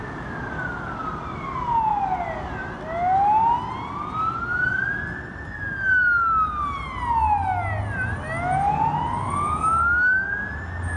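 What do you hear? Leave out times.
Emergency vehicle siren wailing.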